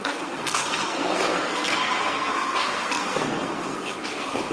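Ice hockey play: skate blades scraping the ice, with several sharp clacks of sticks and puck spread through.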